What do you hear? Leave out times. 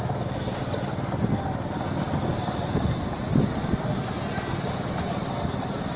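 International 3434 tractor's diesel engine running steadily, driving a Bristol air compressor off the PTO.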